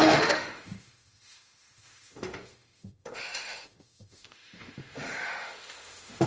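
Kitchen handling noises: a loud clatter just after the start as chicken is tipped from a plate into a frying pan, then a few softer knocks and scrapes, and a heavy thud near the end as a large wooden cutting board is set down on the counter.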